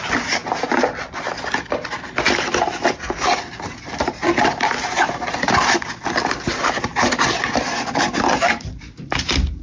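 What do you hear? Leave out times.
Packaging and trading cards being handled as a mystery card box is opened: irregular rustling, crinkling and small clicks and scrapes.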